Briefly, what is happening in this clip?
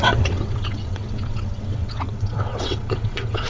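Close-up eating sounds of a man working through a meatball and noodle soup: chewing, wet mouth noises and scattered short clicks of chopsticks and a spoon against a glass bowl, over a steady low hum.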